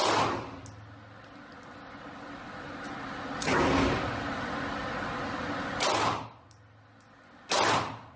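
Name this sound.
handgun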